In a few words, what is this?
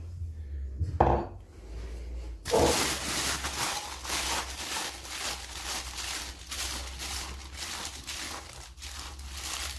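plastic bag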